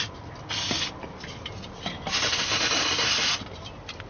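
Aerosol can of penetrating oil sprayed in short hissing bursts onto rusty suspension bolts to loosen them. The longest burst, a little over a second, comes about halfway through, and another starts near the end.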